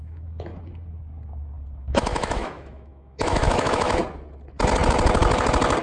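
Three bursts of fully automatic fire from a submachine gun concealed in a briefcase, the last burst the longest.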